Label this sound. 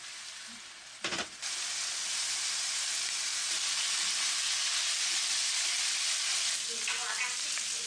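frying food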